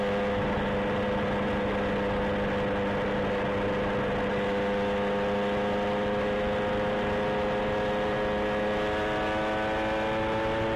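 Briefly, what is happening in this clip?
A vehicle engine running under way, loud throughout.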